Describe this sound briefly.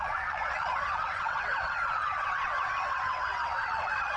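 Many emergency-vehicle sirens from a convoy of police and fire vehicles sounding together, their wails rising and falling out of step with one another over a dense, rapid warbling.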